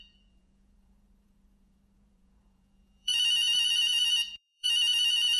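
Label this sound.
telephone ringtone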